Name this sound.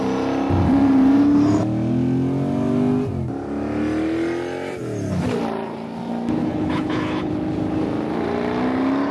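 car engine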